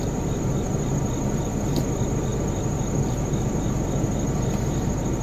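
Crickets trilling steadily, a continuous high note with a faint regular pulsing beneath it, over a low steady background noise. A single faint click comes about one and a half seconds in.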